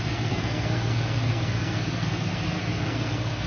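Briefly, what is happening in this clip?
A steady low hum under an even hiss, like a running motor or fan.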